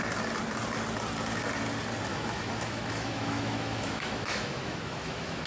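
Steady hum of distant city traffic with a low engine-like drone, and a couple of sharp clicks near the end.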